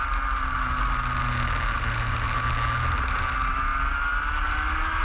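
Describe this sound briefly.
Racing kart engine heard onboard at racing speed, its pitch climbing as it revs out along the straights and dropping off into the corners, again and again.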